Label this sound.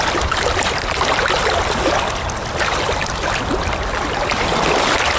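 waves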